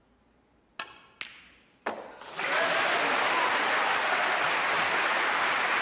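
Snooker balls clicking on a long pot: three sharp knocks within about a second, the cue striking the cue ball and the balls colliding, in a hushed arena. Then the audience breaks into loud, steady applause for the pot.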